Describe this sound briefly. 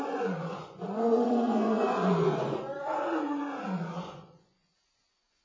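Lion roaring.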